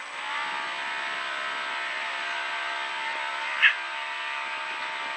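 Polaris RZR side-by-side engine running at a steady, unchanging pitch, heard on board. A brief sharp high chirp stands out about three and a half seconds in.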